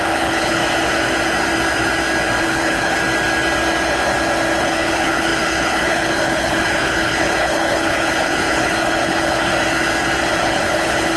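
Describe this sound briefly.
Handheld craft heat tool blowing steadily with a constant motor hum, drying freshly applied chalk paste.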